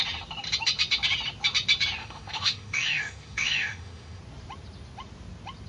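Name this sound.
waterhen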